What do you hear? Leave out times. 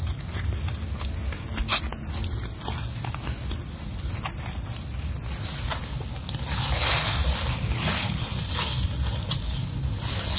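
A steady chorus of insects calling in several high pitches, with scattered brief rustles and soft steps through leafy bean vines.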